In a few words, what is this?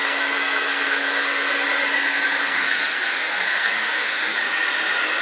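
spray can, hair dryer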